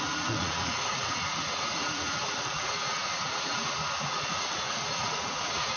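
Water rushing steadily over a small cascade into a drainage ditch, a constant even roar of splashing water.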